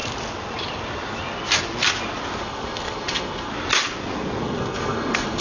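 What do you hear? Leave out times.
Sharp slaps and clicks of a rifle being handled in a ceremonial inspection: hands striking the rifle and working its parts. About five crisp cracks come in a couple of quick pairs.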